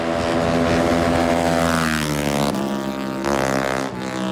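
Racing motorcycle engine running at high revs, its note sliding slowly down, dropping sharply about halfway through, then rising in two quick revs near the end.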